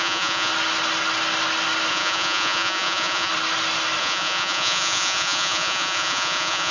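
Metal lathe running steadily, its motor and drive giving a constant hum with a steady mid-pitched tone. About halfway through, a brighter hiss joins it.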